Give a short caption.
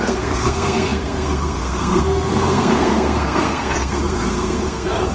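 Wheelchair rolling over cobblestone paving, a continuous rough rattling rumble from the wheels on the stones.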